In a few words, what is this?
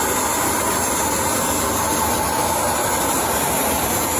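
machinery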